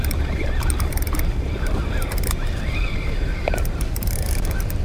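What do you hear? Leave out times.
A spinning reel is cranked in clicking bursts while a hooked mackerel is played on a light rod, with a steady rumble of wind on the microphone.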